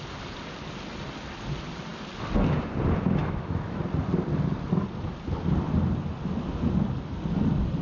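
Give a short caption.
Heavy rain falling steadily.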